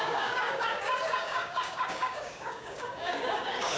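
Audience laughing and chuckling, many voices at once, with a few voices talking through it.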